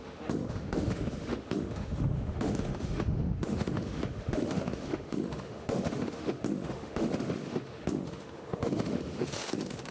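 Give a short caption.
The Americana consumer firework cake firing shot after shot.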